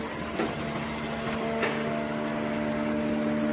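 Automatic wire soldering machine running with a steady hum, with two sharp clicks, one under half a second in and one about one and a half seconds in.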